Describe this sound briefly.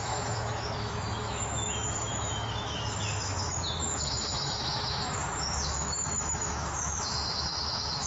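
Woodland songbirds calling.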